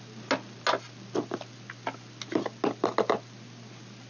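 Small plastic toy figures and pieces being handled and set down on a plastic toy truck, making a series of light, irregular clicks and taps.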